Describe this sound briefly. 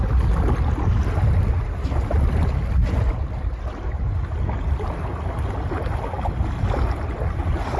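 Wind buffeting the microphone, a steady low rumble, over small choppy lake waves lapping and splashing close by.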